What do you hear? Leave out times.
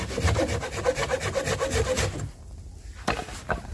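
Small hand saw cutting a dry branch in several bursts of back-and-forth rasping strokes. A few sharp snaps of wood sound between the bursts.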